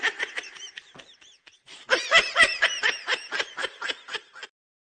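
Laughter in two bouts of rapid, pulsing 'ha-ha' sounds, the second louder than the first, then it cuts off suddenly.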